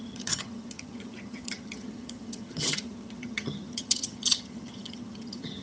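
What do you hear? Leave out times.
Snow crab leg shell cracking and crackling as it is broken and peeled apart by hand, heard as scattered sharp clicks and snaps in small clusters, over a faint steady hum.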